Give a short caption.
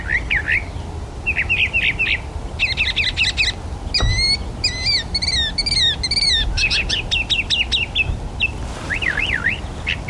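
Small songbirds singing: short trills of rapid chirps repeated phrase after phrase, with a few higher sweeping calls, over a steady low rumble.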